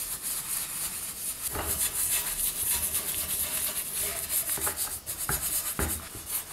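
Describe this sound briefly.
Paintbrush bristles scrubbing degreaser over rusty, old-painted metal parts in quick back-and-forth wet strokes.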